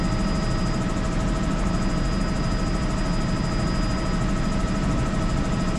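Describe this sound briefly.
Helicopter in flight: a steady, loud rotor and engine drone with a thin high whine over it, unchanging throughout.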